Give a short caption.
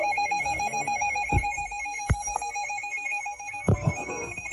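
NOAA weather alert radio sounding its loud, rapidly trilling alert alarm for a severe thunderstorm warning, with a few handling knocks.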